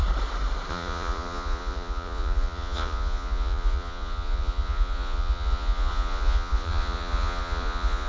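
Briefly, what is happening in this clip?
Whitewater rapids rushing around a kayak, heard through an action camera's microphone, with a heavy low rumble from the water buffeting the mic.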